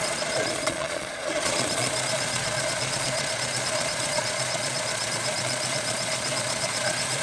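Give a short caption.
Motorised LEGO Technic V8 engine model and 5+R gearbox running: a steady whir with fast plastic clatter from the gears and pistons. Clicks come as the gear lever is shifted by hand, and the running sound changes in level and note at each shift, a few times.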